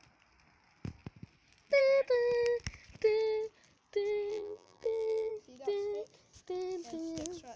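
A child sings a short tune of about ten held notes, starting about one and a half seconds in. Before it there is a quiet pause with a few faint crackles from a small fire.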